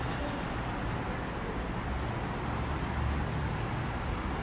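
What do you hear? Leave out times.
Steady road traffic noise from many cars on a busy multi-lane road: a continuous low rumble and tyre hiss with no single vehicle standing out.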